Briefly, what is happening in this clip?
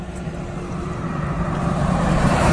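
Road traffic.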